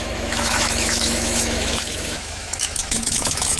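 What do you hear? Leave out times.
A car tyre rolling slowly over water-filled balloons, bursting them with sharp pops and splashes of water over the car's steady low rumble.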